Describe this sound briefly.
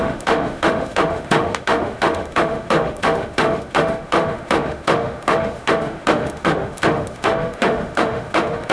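A metal meat pounder beating venison flat through plastic wrap on a pickup's tailgate.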